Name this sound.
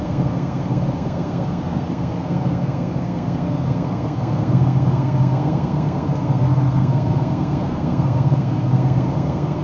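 car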